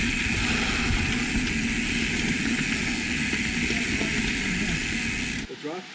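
Wind rushing over the microphone and mountain-bike tyres rolling on a dirt road during a fast descent, as one steady rushing noise. It drops away suddenly shortly before the end.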